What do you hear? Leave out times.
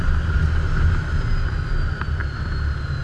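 Side-by-side UTV engine running steadily under way on a dirt trail, its pitch rising and falling with the throttle, over a constant high whine. A few sharp knocks and rattles come late on.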